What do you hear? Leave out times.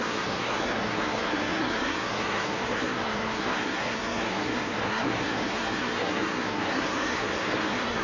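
Tank cars of a freight train rolling past, with a loud, steady noise of steel wheels on rail.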